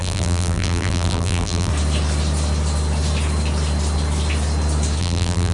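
A steady low mechanical hum, like a motor running, with faint short high-pitched ticks scattered through it.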